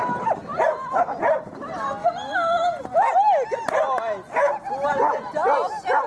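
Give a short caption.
Dogs barking and yipping over and over, with barely a pause.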